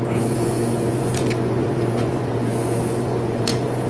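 Soft plastic fishing lures being set down and handled on a tabletop: a few faint light taps, the sharpest near the end, over a steady low room hum.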